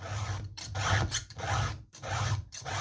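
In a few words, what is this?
chainsaw file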